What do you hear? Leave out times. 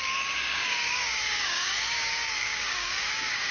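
8-inch orbital sander with 40-grit paper running steadily, grinding down cured short-strand fibreglass body filler.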